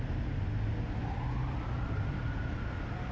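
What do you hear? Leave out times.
New York City street traffic: a steady low rumble of engines and tyres.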